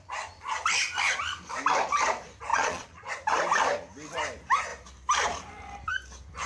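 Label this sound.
dog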